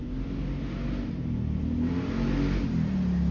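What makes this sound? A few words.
vehicle engine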